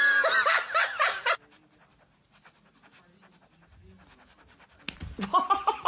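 A person laughing in quick bursts, twice: once at the start and again near the end, with a quiet gap between.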